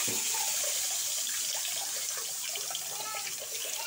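Food sizzling in a wok over a wood fire, a steady quiet hiss, with one soft thump about a quarter of a second in.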